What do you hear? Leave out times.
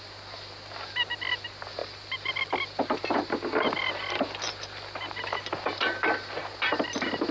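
Hand tools such as picks and shovels striking earth and stone in a run of sharp knocks.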